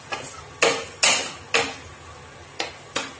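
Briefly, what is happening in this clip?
Wooden spatula scraping and knocking against a nonstick frying pan while stirring whole spice seeds in hot oil.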